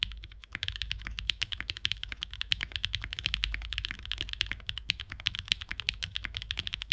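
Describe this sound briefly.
Fast, continuous typing on a Dropbear60 60% mechanical keyboard with lubed Black Cherry Pie linear switches (nylon bottoms, Kailh Black stems, Cherry tops) on an FR4 plate, GMK keycaps and a polycarbonate case.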